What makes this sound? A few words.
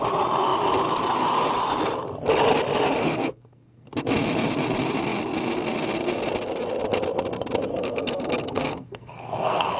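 handling noise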